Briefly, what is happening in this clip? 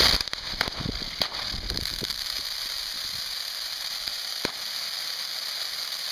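Consumer ground fireworks going off: a dense, rapid crackling of many small pops.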